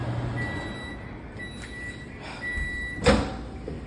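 Over-the-range microwave oven: its running hum cuts off about half a second in, it sounds a series of high beeps (one longer, then three short), and its door is released with a loud clunk about three seconds in.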